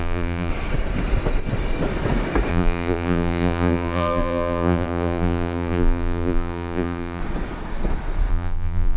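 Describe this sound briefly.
Heritage passenger carriages rolling past on jointed track, with a steady rumble and wheels clicking over the rail joints.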